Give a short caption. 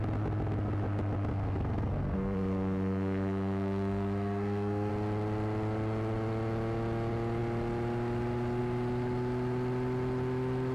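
Triumph Sprint GT's 1050 cc three-cylinder engine running through a Delkevic aftermarket exhaust while riding.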